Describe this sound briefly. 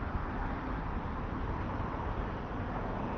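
Road traffic noise.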